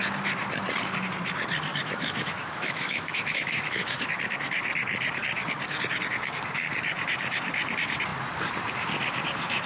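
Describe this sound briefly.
French bulldog panting in bouts, with fine scratchy clicks as it paws at a small ball in the grass against the goal frame.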